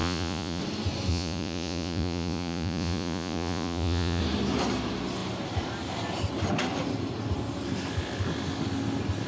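XCMG crawler excavator's diesel engine running steadily, with a few sharp knocks about four and a half and six and a half seconds in.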